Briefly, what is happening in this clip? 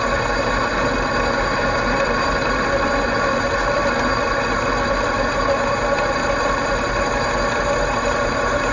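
Benchtop drill press motor running steadily while a dull 4.6 mm twist drill bit grinds slowly into steel box tubing under heavy feed pressure.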